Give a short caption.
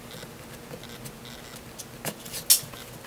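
Hands rubbing and pressing leather onto glued board.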